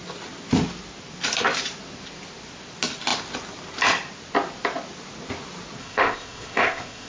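Small plastic toy pieces clicking and tapping as they are handled and fitted together, about a dozen short, sharp clicks at irregular intervals.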